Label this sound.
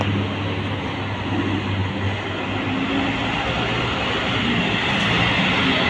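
bus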